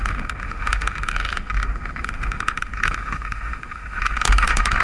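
Mountain bike rolling fast over a rooty dirt trail: a steady rattle and tyre noise, broken by sharp knocks as the wheels hit bumps, with the hardest knocks about four and a half seconds in.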